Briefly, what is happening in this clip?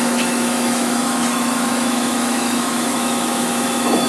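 Steady machine drone: a constant low hum with a whirring noise over it and a few faint clicks and knocks.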